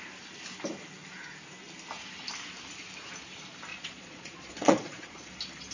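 Chili-marinated fish frying in a pan of hot oil: a steady sizzle with sharp pops and spatters scattered through it, the loudest about four and a half seconds in.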